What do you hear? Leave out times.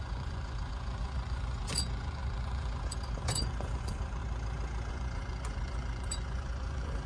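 Massey Ferguson 5S.145 tractor engine idling steadily.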